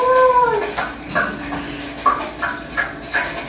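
A child's drawn-out, meow-like call that rises and falls in pitch, ending about half a second in, followed by shorter, quieter vocal sounds, heard through a TV speaker.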